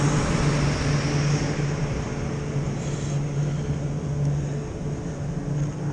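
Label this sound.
traffic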